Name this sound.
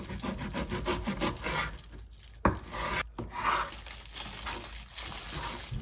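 cabbage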